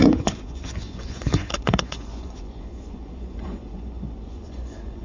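A few knocks and bumps of things being handled on a wooden tabletop, the loudest about a quarter second in and two smaller ones around two seconds in, then quiet room tone.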